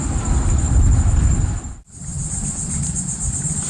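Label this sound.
insects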